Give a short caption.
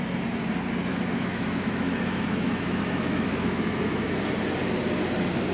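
Steady engine drone with a low, even hum, with voices in the background.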